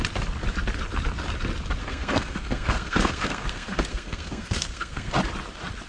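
Mountain bike being ridden over rough trail ground: a steady low rumble with constant irregular clattering and knocking from the bike.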